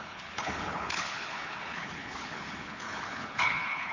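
Hockey sticks hitting pucks during passing and shooting: sharp clacks about half a second and a second in, then a loud hit about three and a half seconds in that rings on as a steady high ping for about a second.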